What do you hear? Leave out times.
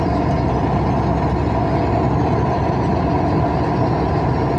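Steady road noise of a car driving on a concrete highway: tyre rumble and engine hum at an even level, with no change in speed.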